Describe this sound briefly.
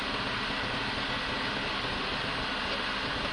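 A machine running steadily with an even, continuous drone.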